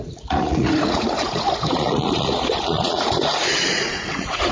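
Lake water splashing and sloshing at the side of a boat as a landing net is dipped around a hooked northern pike, with small irregular splashes throughout.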